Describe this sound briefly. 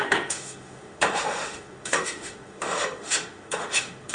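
Two steel scrapers chopping apple pieces into the cream base on the steel cold plate of a rolled-ice-cream machine: irregular metal-on-metal clacks and scrapes.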